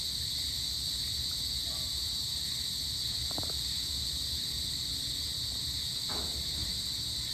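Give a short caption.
Insects, such as crickets, chirring steadily at dusk in one continuous high-pitched drone.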